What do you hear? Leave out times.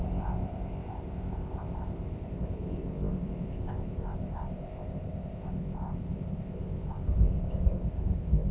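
Steady low rumble of the Kintetsu 'Blue Symphony' electric train running along the line, heard inside the passenger cabin.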